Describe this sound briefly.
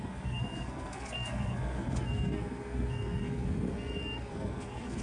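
Komatsu PC35MR-2 mini excavator's diesel engine running while its boom, arm and bucket are worked.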